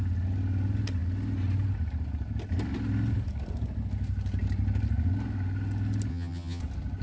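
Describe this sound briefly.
ATV engine running steadily while riding.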